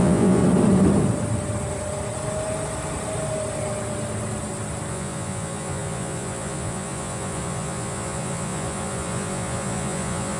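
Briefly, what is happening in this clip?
2007 Cummins ISX inline-six diesel engine running in the truck.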